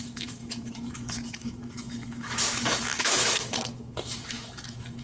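Rustling and small clicks of handling noise over a steady low electrical hum, with a louder rustle about three seconds in.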